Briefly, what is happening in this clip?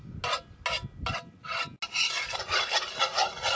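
Metal spoon scraping across the surface of a large iron pan.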